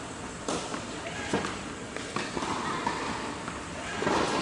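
Tennis ball being volleyed with a racket and bouncing on an indoor hard court: several sharp pops, loosely spaced about a second apart.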